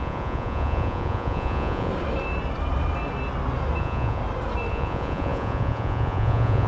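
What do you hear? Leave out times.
Forklift working close by.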